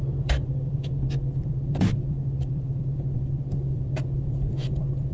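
Scattered soft clicks and taps from hands pressing and squeezing Blue Stuff mould putty into the second half of a two-part mould, the loudest a little over one and a half seconds in, over a steady low hum.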